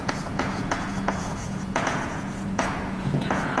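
Chalk writing a word on a green chalkboard: a string of irregular sharp taps and short scratches as each stroke of the chalk hits and drags on the board.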